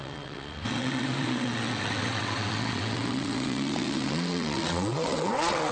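Lamborghini Aventador SVJ's V12 engine, starting about half a second in at a steady, even pitch, then revved in several quick blips, its pitch rising and falling over the last few seconds.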